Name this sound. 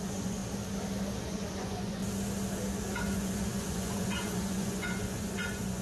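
spatula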